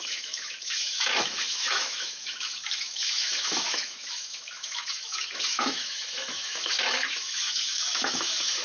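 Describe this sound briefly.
Tap water running into a sink while peeled cassava roots are rinsed by hand, with splashes and now and then a sharp clunk as a root is dropped into a steel cooking pot.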